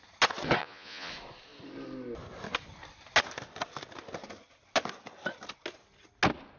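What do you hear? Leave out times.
Skateboard wheels rolling over pavement, broken by a series of sharp cracks of the board's tail popping and the deck slapping down on landings.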